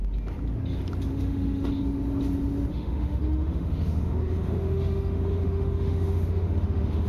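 A motor vehicle's engine running under load with a deep rumble. Its note rises slowly through the second half.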